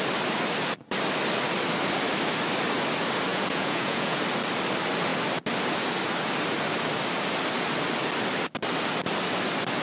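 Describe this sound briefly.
Steady static hiss filling the whole track, with several brief dropouts to silence.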